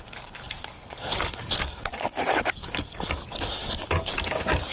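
Footsteps crunching and snapping through dry twigs and brush, irregular and quickening, with one sharp crack about two seconds in.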